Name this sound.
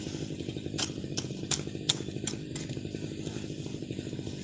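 hoe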